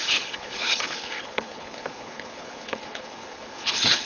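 Paper pages of an illustrated booklet rustling as they are turned by hand, with a few faint ticks; a second page-turn swish comes just before four seconds in.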